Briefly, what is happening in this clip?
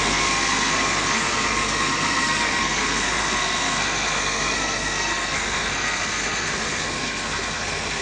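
Diesel engine of a Wirtgen W 100 F cold milling machine running steadily at idle, heard up close in the open engine bay.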